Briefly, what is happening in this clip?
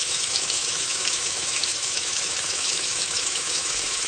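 Food deep-frying in a pan of hot cooking oil.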